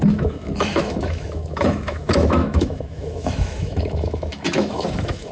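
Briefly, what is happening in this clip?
Clunks and knocks of a carpet-cleaning floor machine being handled and tipped back to reach its pad underneath.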